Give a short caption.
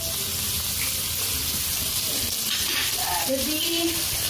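Sliced onions, bell peppers and carrot strips sizzling in hot oil in a pan, a steady hiss.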